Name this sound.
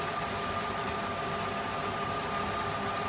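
lathe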